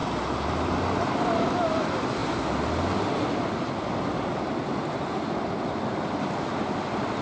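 Surf breaking and washing in a steady, even rush, with a faint low hum underneath during the first three seconds.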